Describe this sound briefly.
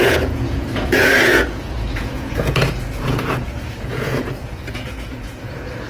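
Frost being scraped and crunched in a freezer compartment.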